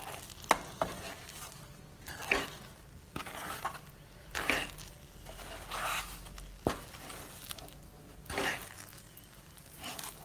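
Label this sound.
spatula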